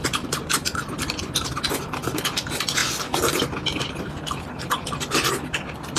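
Close-up eating sounds: wet chewing and lip smacks from people eating a juicy fruit and noodles, a quick irregular run of small clicks.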